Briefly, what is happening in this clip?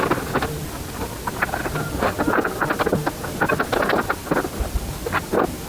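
Scattered quick clicks, knocks and rustles of things being handled: a cardboard box and desk equipment being moved and packed on a wooden desk.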